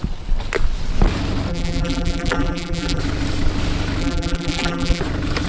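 A few sharp snaps as Cubanelle peppers are broken off their plants by hand. From about a second in, an engine hums at a steady pitch underneath.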